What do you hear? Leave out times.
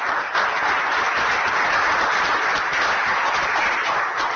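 Audience applauding.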